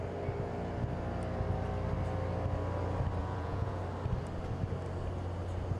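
Steady, loud low machinery hum with a few faint higher tones over it, and irregular low bumps now and then.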